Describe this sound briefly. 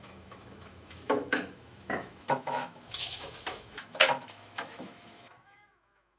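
Scattered light clicks and knocks of MDF strips and small fittings being handled on an aluminum T-slot CNC bed.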